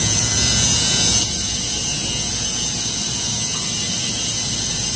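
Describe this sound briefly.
Electric tattoo machine buzzing steadily as its needle starts lining the stencil on a forearm.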